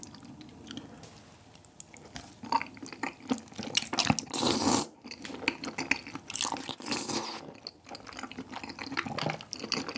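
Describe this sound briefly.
Close-miked wet eating sounds of spicy tteokbokki with sauce-soaked glass noodles: sticky chewing and smacking.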